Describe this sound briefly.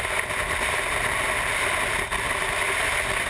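Motorcycle running steadily at highway speed, its engine note under heavy wind noise on the microphone.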